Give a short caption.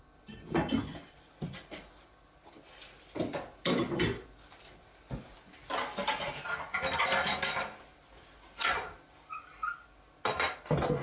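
Ceramic wall tiles and tiling tools being handled.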